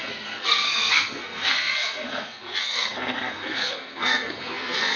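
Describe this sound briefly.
A litter of newborn piglets squealing and grunting while jostling for the teats of a nursing sow. Many short, overlapping calls rise and fall.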